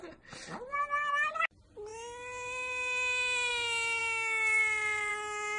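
A cat meows with a wavering pitch. After a brief break about one and a half seconds in, a second cat gives one long, steady yowl.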